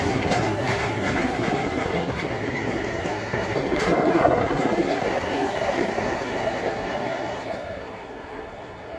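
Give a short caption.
Two Class 66 diesel locomotives, each with a two-stroke V12 engine, work at either end of a railhead treatment train of tank wagons as it passes. The engine drone builds as the lead loco approaches.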